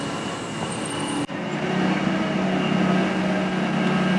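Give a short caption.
Truck-mounted crane's engine and hydraulics running steadily as it holds and lifts a large fibreglass boat hull.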